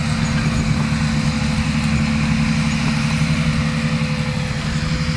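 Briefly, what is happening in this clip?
John Deere 8320R tractor's six-cylinder diesel engine running steadily under load while pulling a planter, a continuous drone.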